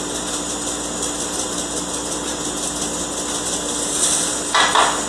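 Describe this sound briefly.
Steady low room hum.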